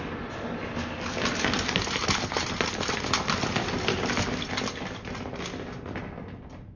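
Footsteps of a group of armoured soldiers marching, a dense, rapid clatter that thins and fades away near the end.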